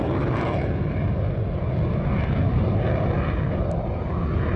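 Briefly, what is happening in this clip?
Twin-engine F/A-18 Hornet-family fighter jet flying low overhead with its gear down.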